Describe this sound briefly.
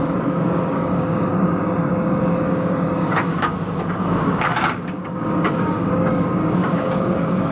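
JCB backhoe loader's diesel engine running steadily as the digging arm works, heard from the operator's cab, with scattered knocks and clatter, several in clusters.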